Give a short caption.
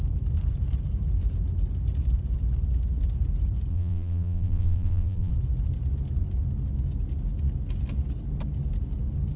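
Steady low rumble of a car driving on a snow-packed road, engine and tyre noise heard from inside the cabin.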